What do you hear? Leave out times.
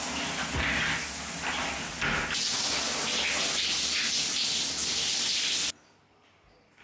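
Shower spray running steadily onto a person standing in a shower cubicle, with a few louder splashes.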